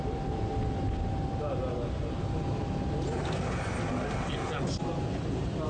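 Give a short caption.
Tram running along street track, heard on board: a loud, steady low rumble of the running gear with a constant thin whine.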